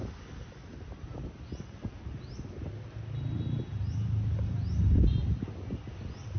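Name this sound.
motorbike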